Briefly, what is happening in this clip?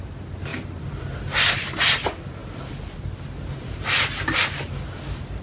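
Hand spray bottle spritzing water onto paper.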